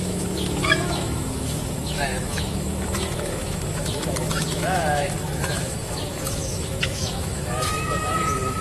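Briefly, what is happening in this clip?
Sharp, scattered clacks of a woven sepak takraw ball being kicked back and forth.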